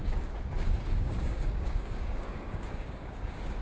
Huangpu District, Shanghai - Walking through the old house
Walking in the roadway in the community, Old area is about to be demolished, Walking in the narrow old residential shuttle, Binaural recording, Zoom H6+ Soundman OKM II